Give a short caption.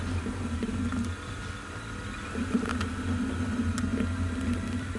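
A steady low whir with a faint high tone over it, with a few faint light clicks of metal tweezers touching a phone frame.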